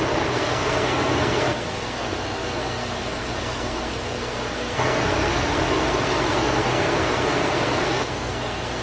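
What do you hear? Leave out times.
LG window air conditioner running.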